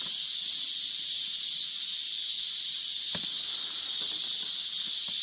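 Steady, unbroken chorus of insects chirring, a high even drone.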